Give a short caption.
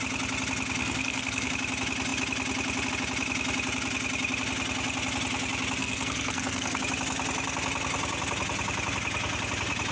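Small stationary engine running steadily at a constant speed, driving a centrifugal pump that sucks mud through a suction hose out of a water-intake basin. An even, unbroken running sound.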